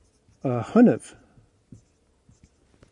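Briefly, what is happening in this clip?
Whiteboard marker writing a word on a whiteboard: faint, short scratchy strokes.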